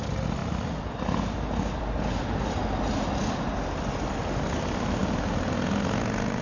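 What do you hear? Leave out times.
Motorcycle engines and traffic mixed with people talking indistinctly.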